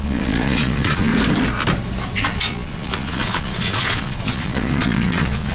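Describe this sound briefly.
Scattered knocks, clicks and clatter of equipment being handled around a hospital bed, over a steady low hum.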